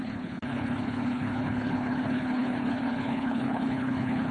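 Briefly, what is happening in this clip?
Ford 3000 tractor's three-cylinder gasoline engine running steadily.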